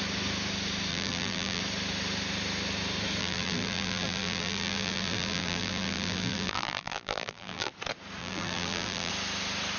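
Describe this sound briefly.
Pyrotechnic fountains (gerbs) on ground-display frontpieces spraying sparks with a steady, loud hissing rush, over a steady low hum.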